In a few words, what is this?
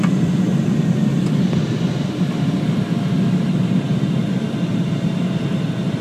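airplane engine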